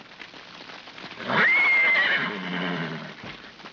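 Horse whinnying once, starting about one and a half seconds in: a shrill call that holds high, then drops to a lower, fading tone.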